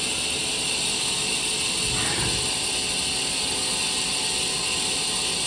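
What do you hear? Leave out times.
DMG Mori ecoMill 1100V vertical milling machine running on test, a steady high-pitched hiss with faint steady tones underneath.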